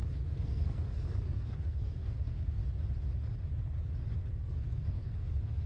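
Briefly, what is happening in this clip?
Steady low rumble of wind and road noise from a vehicle carrying the camera alongside cyclists at riding speed.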